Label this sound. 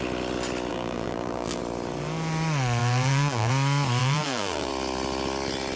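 chainsaw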